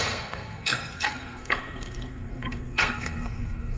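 About five sharp clicks or light knocks at uneven intervals, the loudest about a second in and again about three seconds in, over a faint low drone.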